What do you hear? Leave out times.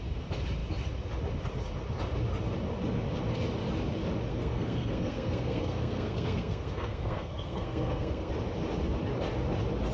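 Express passenger train running at speed, heard from aboard a coach: a steady rumble and rush of noise with irregular clickety-clack of the wheels over rail joints.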